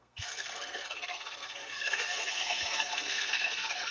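Gouge cutting the face of a maple burl platter spinning on a wood lathe: a steady hiss of wood being shaved. It starts about half a second in after a brief pause and grows a little louder from about two seconds.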